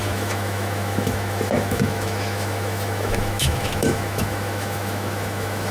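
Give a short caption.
Scattered knocks and clinks of a Thermomix's stainless steel mixing bowl being handled.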